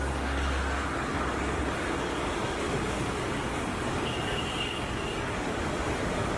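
Steady road traffic noise, with the deep rumble of a passing vehicle in the first second or so.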